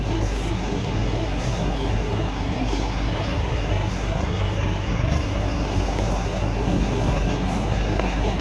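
Scania S450's 13-litre straight-six diesel idling steadily, heard from inside the cab.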